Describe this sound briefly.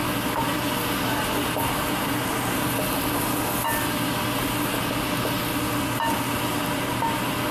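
Diced chicken, shrimp, peas and shallots frying in a stainless steel pan: a steady sizzle, with a spatula stirring and knocking sharply against the pan about a dozen times at irregular intervals.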